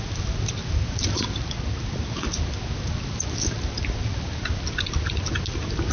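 Coyote chewing and crunching on a deer gut pile and bones: scattered sharp cracks and clicks, the loudest a little under two and a half seconds in, over a steady low rumble.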